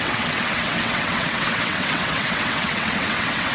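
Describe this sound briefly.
Rain-swollen stream of storm runoff rushing through a driveway culvert and pouring over a small drop: a steady, even rush of water.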